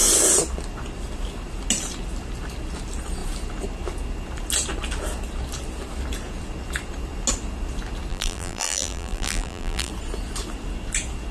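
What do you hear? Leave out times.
A person eating spaghetti with a metal fork off a ceramic plate: scattered clicks and clinks of the fork on the plate, with chewing and slurping of noodles.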